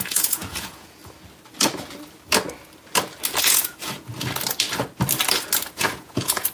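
Soft orange inflating slime being kneaded and squished by hand, giving irregular quick clicks.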